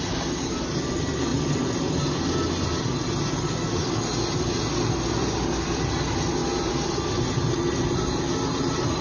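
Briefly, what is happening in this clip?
Car engine and road noise heard from inside the cabin while driving, steady throughout.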